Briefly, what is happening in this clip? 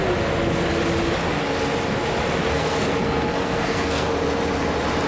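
Motorboat engine running steadily with a droning hum.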